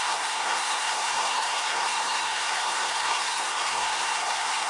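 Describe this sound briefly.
Drill press running with its bit cutting into a steel C-channel: a steady hum from the machine under the rasping of the cut.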